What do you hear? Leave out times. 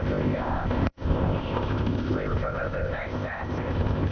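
Dirt bike engine running at a steady road pace, its pitch wavering with the throttle, with wind noise on the helmet-camera microphone.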